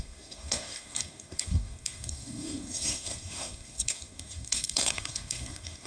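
Dry branches and twigs crackling and snapping as they are gathered and handled, in scattered sharp cracks, loudest in a cluster about four and a half seconds in.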